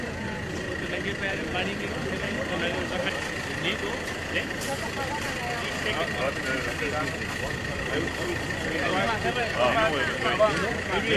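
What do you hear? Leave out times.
Indistinct chatter of several voices, with no clear words, over a steady high-pitched machine whine and low hum.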